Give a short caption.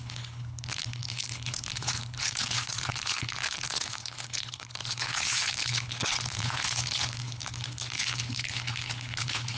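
Foil booster-pack wrapper crinkling in irregular bursts as it is handled and torn open.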